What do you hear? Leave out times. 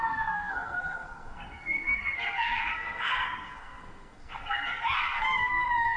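Coyote howls and yips: long cries sliding down in pitch.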